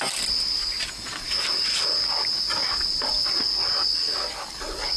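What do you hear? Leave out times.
Insects trilling steadily at one high pitch.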